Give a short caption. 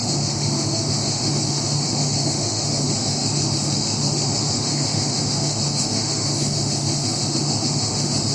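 Steady background noise: an even high-pitched hiss with a low hum beneath it, unchanging throughout, with no distinct handling sounds standing out.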